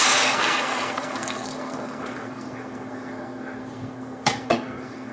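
Vegetable broth pouring from a plastic jug into a hot pot of sautéed vegetables, the stream ending about half a second in, followed by quieter liquid sounds over a steady low hum. Two quick knocks come near the end, likely the bamboo spoon against the stainless pot.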